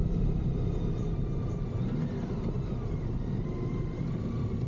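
Low, steady rumble of a BMW K1600 GTL motorcycle's inline-six engine and road noise while riding. It eases down over the first couple of seconds, and a faint falling pitch shows about two seconds in.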